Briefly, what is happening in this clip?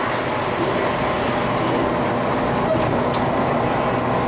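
Running noise of a JR Kyushu 813 series electric multiple unit moving slowly, heard from inside behind the driver's cab.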